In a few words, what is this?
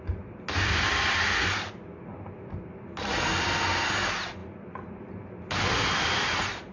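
cordless drill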